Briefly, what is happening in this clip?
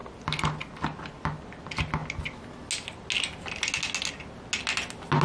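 Light taps, clicks and small metallic rattles from a Magnum FS30 model engine's aluminium crankcase being handled and tapped to work its internal parts loose.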